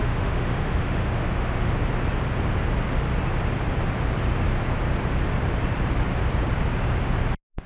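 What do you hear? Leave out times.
Steady, even hiss with a low hum beneath it: the self-noise of a trail camera's built-in microphone, with no distinct sounds standing out.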